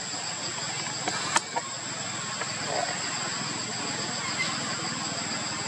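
Steady high-pitched chorus of insects, with a sharp click a little under one and a half seconds in and a fainter one just after.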